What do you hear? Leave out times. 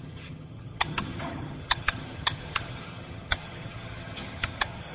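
A steady low mechanical hum.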